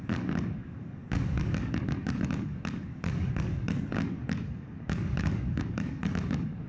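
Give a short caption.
Aerial fireworks display: shells bursting in rapid, overlapping volleys of bangs and crackles with a deep rolling rumble, continuing without a break.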